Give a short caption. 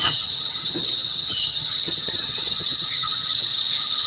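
Steady high-pitched drone of insects, with short bird chirps now and then over it.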